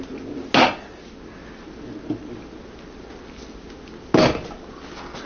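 Two sharp snaps about three and a half seconds apart as a tire spoon levers a knobby motorcycle tire's bead, held by zip ties, onto the rim.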